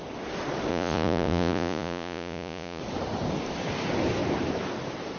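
Ocean surf: waves washing in, swelling twice about three seconds apart.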